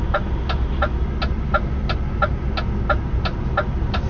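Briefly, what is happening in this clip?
Turn-signal indicator ticking in a steady, even rhythm inside a DAF XF truck cab, over the low, steady running of the truck's engine.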